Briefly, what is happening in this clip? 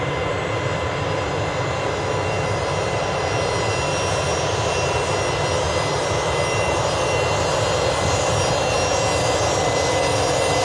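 Fokker 100's Rolls-Royce Tay turbofan engines running as the jet taxis, a steady jet whine over a low rumble.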